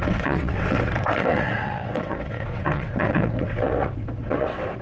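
Stiff clear plastic clamshell packaging crackling and cracking as it is bent and yanked apart by hand, a string of sharp cracks with the loudest about one and a half seconds in.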